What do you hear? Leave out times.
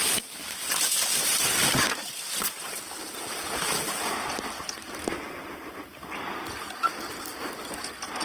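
Water sloshing and splashing, with scattered sharp knocks.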